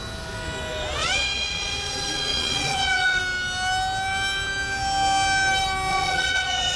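RC model jet in flight, its jet unit giving a loud high-pitched whine with a steep rise in pitch about a second in, then holding steady with a slight waver.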